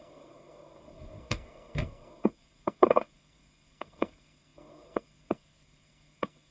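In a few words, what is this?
handling noise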